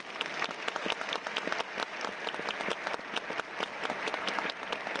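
Crowd applauding: many separate hand claps standing out over a steady wash of clapping.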